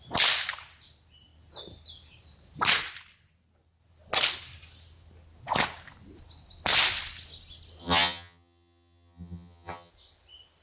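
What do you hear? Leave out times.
Test cracks from a newly made 9-foot leather bullwhip.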